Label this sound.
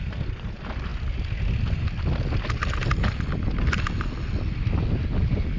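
mountain bike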